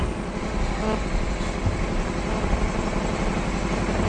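Steady background drone and hiss with a faint low hum, picked up through the microphone between chanted lines.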